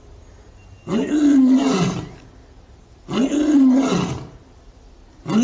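Male lion roaring: three long, loud roars about two seconds apart, each sliding down in pitch at its end, the last still going at the end.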